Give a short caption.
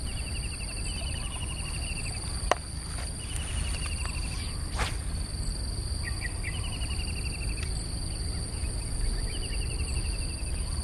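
Rural outdoor ambience: a steady high insect drone.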